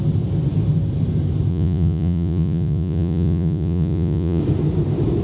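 Cabin noise inside an Avro RJ85 airliner descending to land: a steady low rumble of its Honeywell LF507 turbofans and the airflow past the fuselage, heard through the cabin wall.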